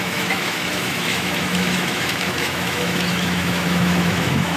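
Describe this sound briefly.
Glazed chicken wings sizzling on an electric grill, the glaze bubbling underneath: a steady hiss and crackle.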